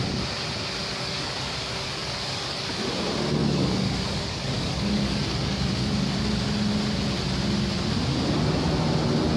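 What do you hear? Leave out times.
Hengjanefossen waterfall's water and spray rushing down close by, a loud steady wash of noise. Under it, the tour boat's engine hums steadily.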